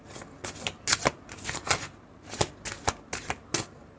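Tarot cards being shuffled and handled: a quick, irregular series of about a dozen sharp card snaps and flicks.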